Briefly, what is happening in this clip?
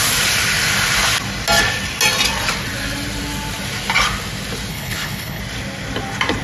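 Onions sizzling in a stainless-steel pan as they are stirred.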